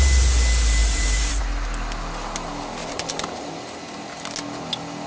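Electric heat gun blowing with a steady hiss and a thin whine, switched off about one and a half seconds in, its fan motor's hum running down over the next second. Then a few light clicks and taps as the warm PVC sheet is handled.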